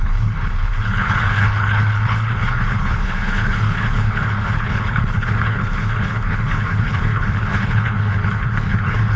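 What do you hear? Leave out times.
A Luscombe light aircraft's piston engine idling steadily, propeller turning slowly.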